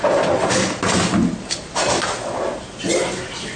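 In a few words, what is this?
blender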